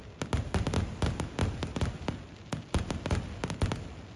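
Kerala temple-festival fireworks (vedikettu): a rapid, irregular barrage of aerial shells bursting overhead, about four or five sharp bangs a second with a low rumble between them.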